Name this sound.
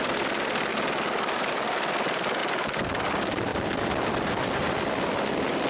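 helicopter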